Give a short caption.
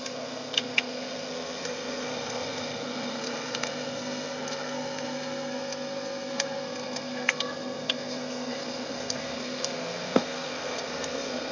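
A steady electrical hum with scattered light clicks.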